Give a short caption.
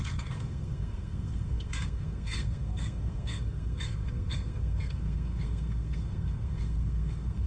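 Steady low rumble of a car idling, heard inside the cabin.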